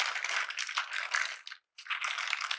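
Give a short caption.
Tissue-paper wrapping rustling and crinkling in irregular bursts as it is handled and its seal peeled, with a few sharp taps between.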